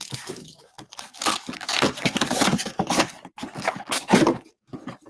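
A cardboard box being torn open by hand: packing tape and cardboard flaps ripping, with scraping and rustling of cardboard in irregular bursts that die away near the end.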